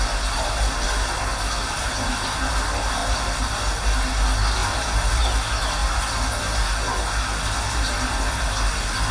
R. Igreja, Seixezelo, Portugal - Source of river Febros
Recording made at the source of the river Febros, in the place we have water falling into a stone tank, and in the case of this record, the recorder was placed inside a ventilation pipe existing on the site.
Porto, Portugal, February 2022